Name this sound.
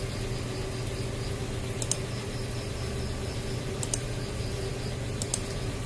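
computer mouse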